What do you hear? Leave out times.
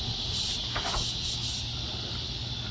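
Steady high-pitched chorus of insects such as crickets.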